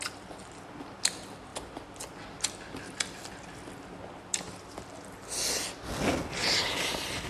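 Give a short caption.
Close-miked eating of rice and pork by hand: chewing with many small wet mouth clicks and smacks, and a few longer, louder stretches of chewing.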